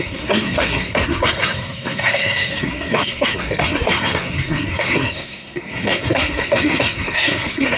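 Freight train of tank cars rolling past: the steel wheels knock and clack irregularly over the rail joints, with a few brief high-pitched wheel squeals.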